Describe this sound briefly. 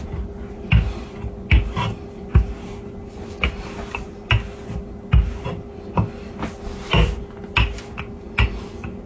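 Wooden rolling pin rolling out dough on a wooden board.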